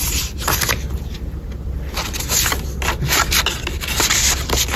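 Soft rustling and light clicks of paper and stickers being handled and shuffled through.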